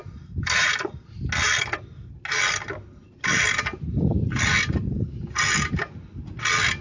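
Ratchet wrench turning the screw of a C-clamp ball-joint press in even strokes, a rasping sound about once a second. The press is forcing a new lower ball joint into the steering knuckle, and a lower grinding joins in about halfway through.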